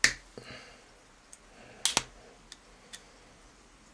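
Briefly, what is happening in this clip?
Sharp metallic clicks from a small flat screwdriver prying at the pressed-steel casing of a microwave turntable motor.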